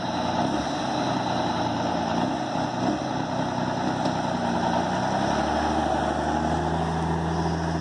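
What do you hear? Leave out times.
Old Chevrolet truck's engine running as the truck pulls away and drives off, its pitch climbing and dropping several times through the gear changes.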